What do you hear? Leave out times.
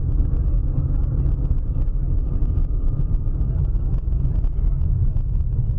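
Steady low rumble of a car on the move: engine and road noise.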